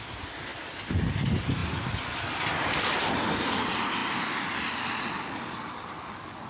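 A car passing on a wet road, its tyres hissing through the water. The hiss swells to a peak about two and a half seconds in, then fades as the car moves away. A few low thuds come just before the peak, a little over half a second in.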